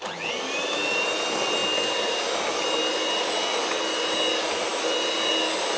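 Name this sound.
hand mixer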